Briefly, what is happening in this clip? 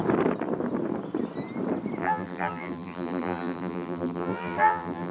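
Short arching animal calls, about five of them spread through, over a steady rush of wind on the microphone.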